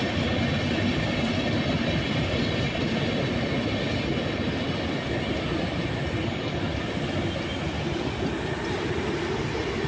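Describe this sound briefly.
Passenger express hauled by a WAP-7 electric locomotive running past.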